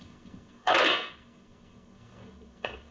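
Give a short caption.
Spatula scraping down the inside of a plastic food processor bowl.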